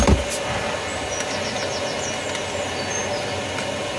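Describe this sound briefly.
Sharp clicks and cracks of a circuit board being levered out of a plastic e-bike battery housing, in two clusters.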